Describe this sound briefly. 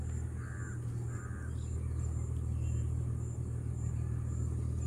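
Outdoor ambience: birds giving short calls in ones and twos, over a steady high pulsing insect call and a constant low rumble.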